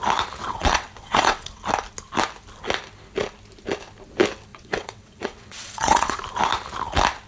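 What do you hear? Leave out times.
Crisp fried cat's-ear (maoerduo) pastries being bitten and chewed, in two runs.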